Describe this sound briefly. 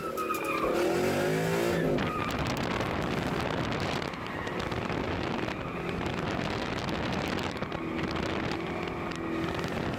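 2014 Mustang GT's 5.0 V8, breathing through a Roush cat-back exhaust, revving hard and falling again and again while drifting, with tyres squealing and skidding, heard from inside the cabin.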